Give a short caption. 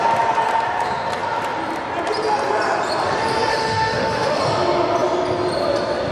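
Live sound of a basketball game in a gym: a basketball bouncing on the hardwood court, sneakers squeaking in short high chirps, and players' and onlookers' voices, all echoing in the large hall.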